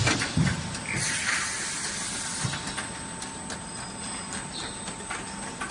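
Automatic piston filling and screw capping machine running: a few knocks, then a hiss of air lasting about a second and a half, followed by scattered light clicks.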